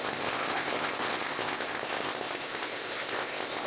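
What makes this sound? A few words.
rain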